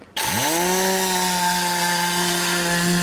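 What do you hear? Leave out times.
Tornador compressed-air cleaning gun blasting air and cleaning solution onto fabric upholstery: a loud hiss with a buzzing hum.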